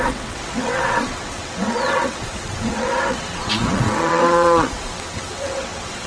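Beef cattle mooing: several short calls about a second apart, then one longer, louder moo about three and a half seconds in.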